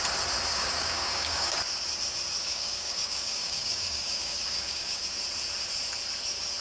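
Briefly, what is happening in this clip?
Cicadas chirring steadily in a high, fine-pulsed drone.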